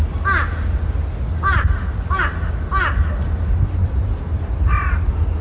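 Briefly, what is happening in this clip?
A crow cawing five short times.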